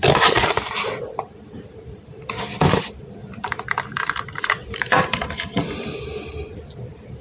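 Hands handling a plastic wireless-earbud charging case and earbuds: rustling, small clicks, and two sharp plastic snaps about two and a half and four and a half seconds in.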